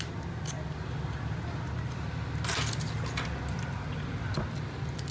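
A few faint clicks and light scrapes from a plastic pry tool and fingers working at the circuit board and flex-cable connectors of an opened Samsung Galaxy Tab E tablet. The loudest cluster comes about halfway through. A steady low hum runs underneath.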